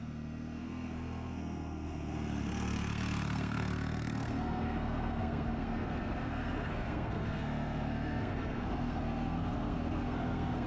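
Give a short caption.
Off-road vehicle engines, UTV and ATVs, running while under way on dirt tracks, with a heavy low drone and some rise and fall in engine pitch.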